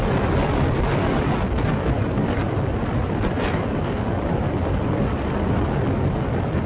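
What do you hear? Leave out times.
Wind howling and buffeting over the onboard microphone of a Formula Ford racing car at speed, with the engine's note underneath and partly drowned by the wind.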